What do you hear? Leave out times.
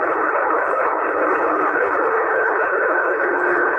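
Yaesu FT-450 transceiver receiving on the 27 MHz CB band in USB: a steady hiss of band static from its speaker, an empty channel with nobody answering the call. A few faint steady whistling tones come and go in the hiss.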